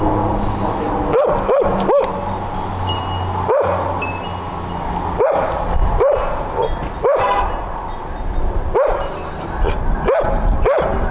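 Yellow Labrador retriever barking repeatedly at a stray dog, about a dozen short barks at uneven intervals.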